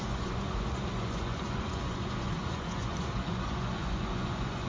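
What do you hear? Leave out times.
Steady low rumbling background noise, even throughout, with no clear single event.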